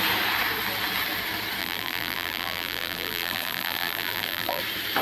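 Marinated pomfret sizzling in hot coconut oil in a pan, over a steady low hum, with a couple of short clatters near the end.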